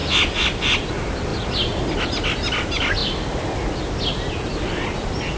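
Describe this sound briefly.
Wild birds calling: quick runs of chirping notes and scattered single calls.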